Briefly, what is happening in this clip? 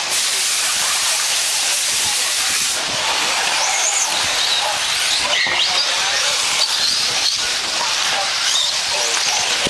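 Several 1/8-scale nitro RC buggies racing, their small two-stroke glow engines making a high-pitched whine that rises and falls as they rev and back off, over a steady hiss.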